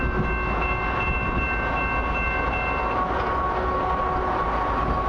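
Long loaded freight train running past with a steady rolling rumble, several steady high tones over it; the highest of those tones stop about three seconds in.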